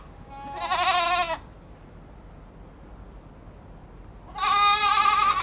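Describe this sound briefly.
Goats bleating over and over.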